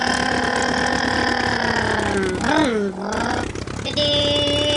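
Engine-like drone with a clear pitch that sinks slowly, dips and swoops back up about three seconds in, then holds a steady, higher note near the end.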